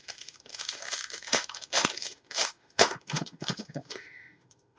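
Foil wrapper of a football trading-card pack crinkling and tearing as it is ripped open. A quick run of sharp crackles that stops a little after four seconds in.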